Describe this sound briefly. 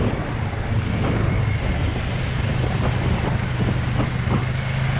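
Kawasaki ER-6n's 649 cc parallel-twin engine running at a steady note.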